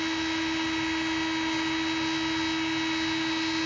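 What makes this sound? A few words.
3D printer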